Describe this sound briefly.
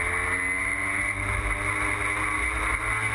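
Puch Maxi moped's small two-stroke engine running under way, with wind rumbling on the microphone.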